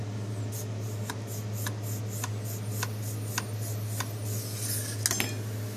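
Light metallic clinks of an AR-15 upper receiver and gunsmithing tools being handled, with a louder metal clatter about four and a half seconds in as a part is set down. Faint ticks about every half second and a steady low hum run underneath.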